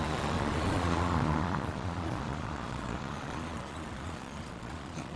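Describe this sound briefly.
A car driving past on a city street.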